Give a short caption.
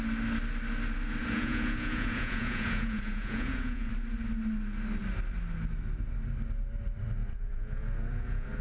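Honda S2000 AP1's F20C 2.0-litre four-cylinder engine running hard at high revs on track, with steady wind rumble on the outside-mounted camera.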